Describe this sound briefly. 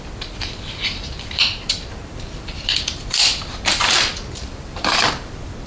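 Tulip stems and paper wrapping being handled: a string of short, crisp rustles and light clicks.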